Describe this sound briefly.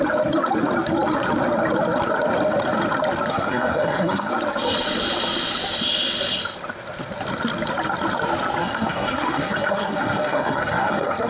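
Scuba breathing heard underwater through the camera.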